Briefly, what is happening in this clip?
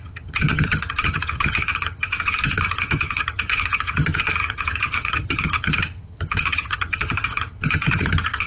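Fast, continuous typing on a Lily58 Pro split keyboard with stock, unlubricated Blue Velvet tactile switches, DSA keycaps and a 3D-printed case, at about 100 words per minute.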